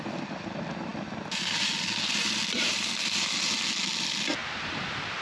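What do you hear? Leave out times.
Breakfast of bacon, eggs and hash browns frying in a pan, sizzling and being stirred.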